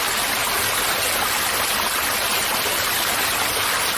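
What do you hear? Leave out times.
Running water of a stream: a steady, even rush that does not change.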